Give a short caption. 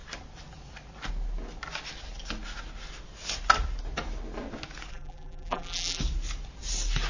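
Hands handling a fold-out cardboard CD digipak, with card panels rubbing, tapping and folding and the package sliding on a wooden tabletop.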